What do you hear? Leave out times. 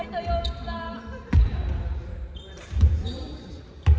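Indoor volleyball rally in a gymnasium.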